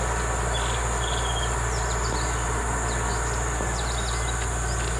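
Steady outdoor background noise with a constant high hiss and a low hum, and a few faint short chirps.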